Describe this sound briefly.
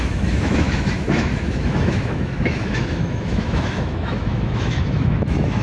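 Freight train passing at close range: loaded tank cars and gondolas roll by, their steel wheels clicking steadily over the rail joints.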